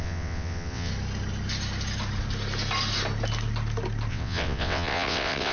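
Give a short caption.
John Deere compact excavator's diesel engine running steadily.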